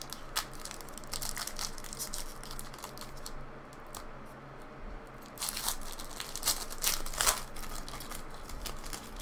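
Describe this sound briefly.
Gold foil wrapper of a Panini Gold Standard trading-card pack being torn open and crinkled.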